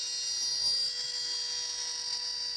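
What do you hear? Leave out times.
Router spindle of a CNC machine running at a steady high whine while its bit mills hardwood.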